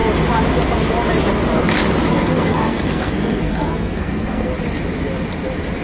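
Steady low rumble of vehicle noise with faint voices in the background, and a single sharp click about two seconds in.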